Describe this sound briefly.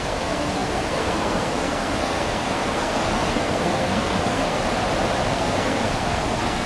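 Steady rush of falling water from a waterfall.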